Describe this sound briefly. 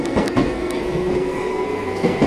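Electric commuter train's traction motors whining as it accelerates out of the station.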